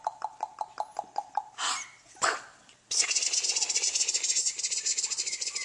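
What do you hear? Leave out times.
Teddy bear puppies yapping and yipping as they play.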